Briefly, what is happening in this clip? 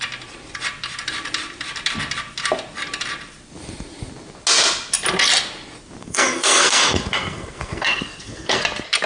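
Ratchet wrench clicking rapidly as a 12 mm socket works the rear bolt of a motorcycle's stock exhaust mount.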